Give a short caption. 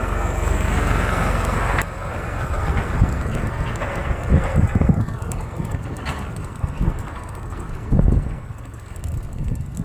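Wind buffeting an outdoor microphone in low rumbling gusts over a steady background hiss.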